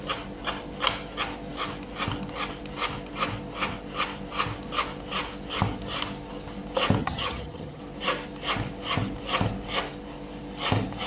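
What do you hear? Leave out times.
Kitchen knife cutting a vegetable on a cutting board.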